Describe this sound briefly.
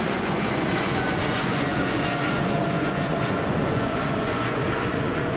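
Jet airliner engines at take-off power: a loud steady roar with whining tones that slowly fall in pitch.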